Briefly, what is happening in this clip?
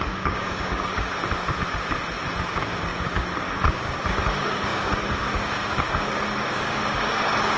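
Ski-Doo Expedition 900 ACE snowmobile running at a steady cruise, its three-cylinder four-stroke engine humming under a constant rush of wind and track noise.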